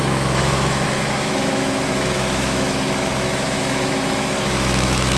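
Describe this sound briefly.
Case CX17C mini-excavator's diesel engine running steadily as it digs.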